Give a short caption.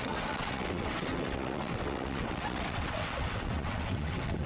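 Wind buffeting the camera microphone in a steady low rumble, over choppy river water, with indistinct voices underneath.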